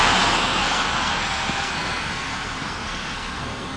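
Rushing noise of a road vehicle going by, loudest at the start and fading away over about two seconds into a steady low outdoor rumble.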